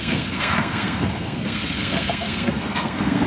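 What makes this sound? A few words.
steam locomotive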